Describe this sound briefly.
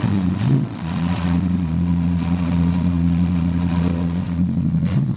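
Mercedes SLS AMG GT3 race car's V8 idling loudly through its side-exit exhaust, with the revs rising and falling slightly now and then.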